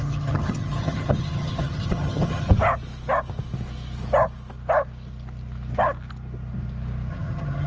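A dog barking: six short barks spread over about five seconds, starting about two and a half seconds in. Before them come a few light knocks.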